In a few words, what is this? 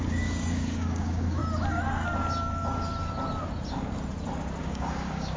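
rooster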